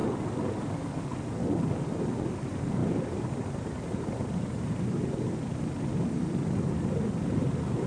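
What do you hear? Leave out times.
Steady low rumbling roar of aircraft noise as the X-15 rocket plane slides to a stop on its landing skids.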